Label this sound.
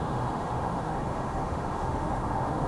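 outdoor ambience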